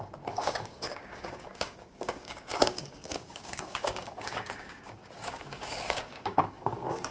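A paper template and blue painter's tape being peeled off a hard plastic trim panel and crumpled in the hand: crinkling paper and irregular crackles and ticks as the tape pulls free.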